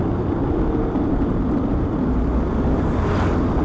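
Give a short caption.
Steady rush of wind and road noise from a moving motorcycle, with its engine running underneath, unbroken throughout.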